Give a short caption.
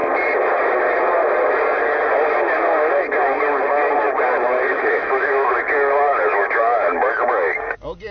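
Cobra CB radio's speaker carrying many stations transmitting at once: a dense, narrow-sounding jumble of overlapping voices with no gaps.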